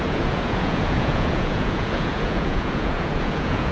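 Steady wash of sea surf breaking on rocks, with wind rumbling on the microphone.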